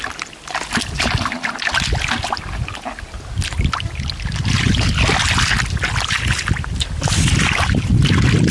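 Bare feet and hands squelching and sloshing through shallow muddy water, with irregular wet splashes and sucking clicks; the sloshing is heaviest near the end.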